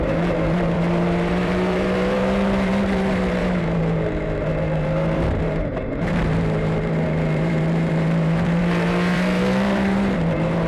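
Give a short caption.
A Porsche 996 GT3 Cup race car's flat-six engine, heard loud from inside the cockpit at racing speed. The pitch climbs and drops sharply at each gear change.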